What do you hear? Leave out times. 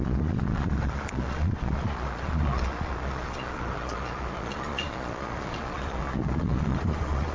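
Wind buffeting the microphone in gusts.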